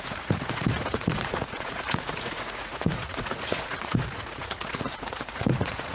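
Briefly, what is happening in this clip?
Raindrops striking the camera or something close to the microphone in light rain.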